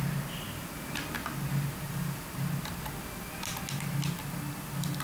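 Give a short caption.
Keys being struck on a computer keyboard in irregular runs of clicks while C code is typed, over a steady low hum.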